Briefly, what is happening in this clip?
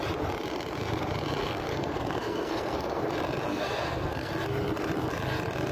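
Dirt bike engines running steadily at riding speed, heard from one of the bikes in a moving group.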